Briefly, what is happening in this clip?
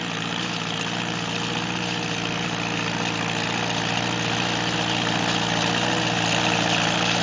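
1952 Case VAC tractor's four-cylinder engine running steadily under load as it pulls a spring-tooth digger through loose dirt.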